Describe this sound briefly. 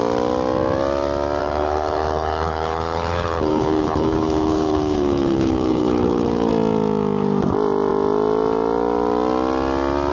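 Sport motorcycle engine at speed on a racetrack: its pitch drops as the bike slows into each corner and climbs again as it accelerates out, over and over.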